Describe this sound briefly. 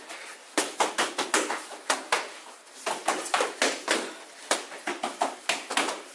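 Punches and kicks landing on hand-held padded strike shields: many sharp slaps in quick, irregular clusters, several pairs striking at once.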